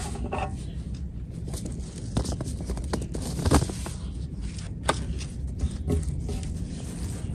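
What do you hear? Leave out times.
Gloved hands handling paper seed packets and brushing through potting soil while sowing carrot seeds.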